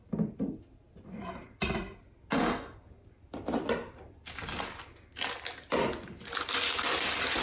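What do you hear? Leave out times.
Scattered knocks and rustles.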